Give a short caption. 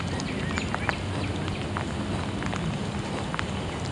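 Light rain: scattered raindrops tapping irregularly over a soft steady hiss.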